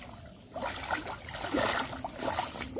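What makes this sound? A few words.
water splashing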